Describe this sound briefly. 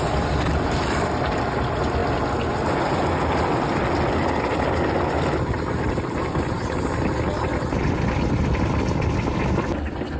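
Pot of strawberries in water boiling.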